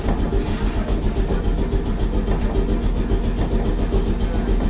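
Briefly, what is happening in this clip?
Randen Mobo 621 tram car standing at a station.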